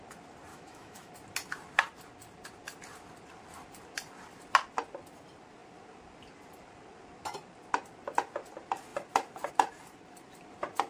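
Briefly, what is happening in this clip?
Steel spoon clinking and scraping against the bowl while stirring thick semolina (rava) batter with curd and chopped vegetables.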